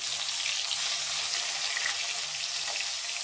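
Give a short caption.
Eggplant slices coated in oil and turmeric frying in a kadai: a steady sizzle with many small crackles.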